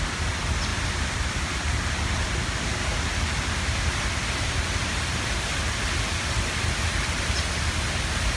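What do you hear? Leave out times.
Steady outdoor wind noise: a low, fluctuating rumble of wind buffeting the microphone under an even hiss.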